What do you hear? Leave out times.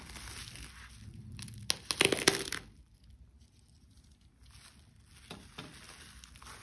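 Bubble wrap crinkling and rustling as it is handled and pulled off a small cardboard box, in irregular crackles.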